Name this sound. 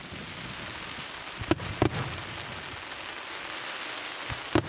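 fireworks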